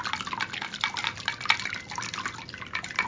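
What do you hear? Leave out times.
A shaken cocktail poured from a stainless-steel cocktail shaker into a martini glass: a thin stream of liquid splashing and dripping into the glass as a dense run of quick, small patters. It starts just after the opening.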